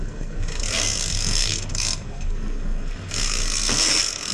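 Outboard motor running steadily at low revs, with a big-game fishing reel working in two bursts of a few seconds each, its gears and ratchet whirring as line moves during the marlin fight.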